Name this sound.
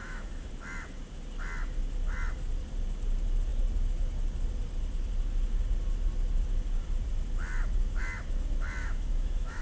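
crow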